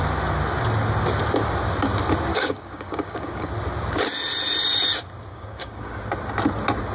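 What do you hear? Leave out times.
Cordless drill spinning out the cover screws of a small inverter generator in about five short bursts, with light clicks and knocks of handling the plastic cover in between.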